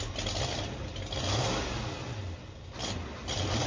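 Ford 5.0 small-block V8 running with a low, lumpy idle ("wop, bop, bop, bop"), rising in speed twice. The slow, lopey running is what the owners take for a performance cam in the engine.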